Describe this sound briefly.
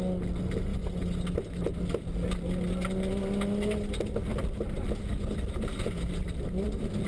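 BMW rally car's engine heard from inside the cabin on a stage.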